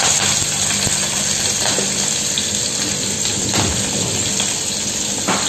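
Oil sizzling in a pan as chopped green chillies fry with mustard seeds and urad dal in a tempering, with a few faint crackles.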